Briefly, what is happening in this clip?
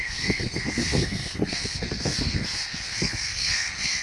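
A large nesting colony of gulls calling without pause: a dense chorus of many overlapping harsh cries. Wind buffets the microphone in gusts underneath.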